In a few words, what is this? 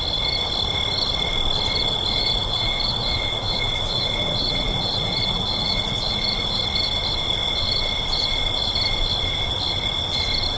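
cricket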